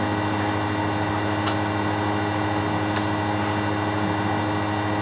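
Steady electrical mains hum with a faint background hiss, and a couple of faint ticks about one and a half and three seconds in.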